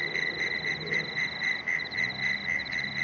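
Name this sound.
frog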